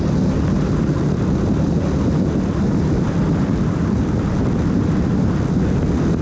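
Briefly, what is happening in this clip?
Motorcycle engine running steadily at cruising speed, its tone drifting slightly through the bends, with wind rushing over the microphone.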